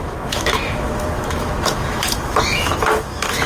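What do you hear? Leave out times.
Irregular light clicks and taps of a hand tool and plastic fan parts being handled, over a steady low background noise.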